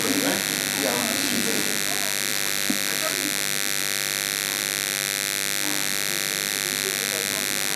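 A steady electrical hum and buzz, with faint, indistinct voices in the first second or so.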